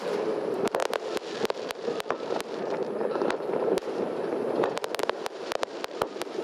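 Aerial fireworks shells bursting in a fireworks display: a rapid, uneven series of sharp bangs and crackles.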